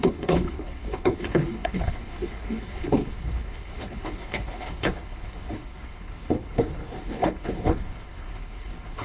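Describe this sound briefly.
Bonnet of a 1993 Iveco Turbo Daily being unlatched and lifted open: a few sharp clicks and knocks.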